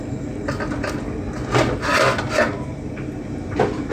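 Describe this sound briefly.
Saucepan of roselle-leaf and fish broth boiling, bubbling steadily with scattered small pops.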